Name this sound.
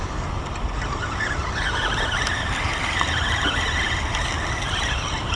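fishing reel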